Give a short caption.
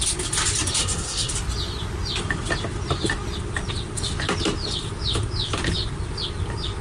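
Small birds chirping over and over in quick, short falling notes, with scattered sharp clicks from small wires and a connector being handled.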